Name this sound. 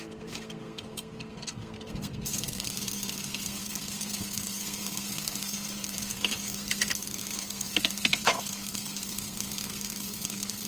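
wrench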